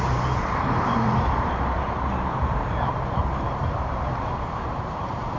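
Wind and road noise on the microphone of a camera mounted on an electric bicycle being ridden, a steady rushing that fades slightly near the end as the bike slows.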